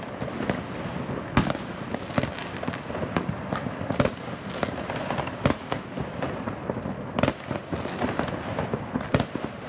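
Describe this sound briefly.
Many fireworks and firecrackers going off at once from all around: a dense, unbroken crackle with frequent sharp bangs at irregular intervals.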